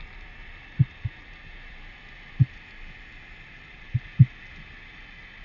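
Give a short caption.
Underwater ambience on a spearfishing freedive: a steady water hiss.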